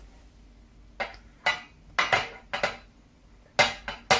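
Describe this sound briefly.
Hands handling paper photocards and a metal tin case.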